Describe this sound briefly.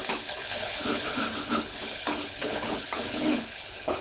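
Onions and ginger-garlic paste sizzling in hot oil in an aluminium pot, with a spatula scraping and knocking against the pot as they are stirred, the stage where the paste is fried until its raw smell goes.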